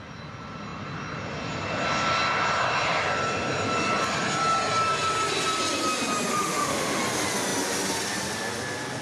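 Boeing 737 MAX 8's CFM LEAP-1B turbofans climbing out just after takeoff and passing low overhead. The jet noise swells over a couple of seconds and stays loud, and a high engine whine drops in pitch as the aircraft goes by, then the sound slowly eases off.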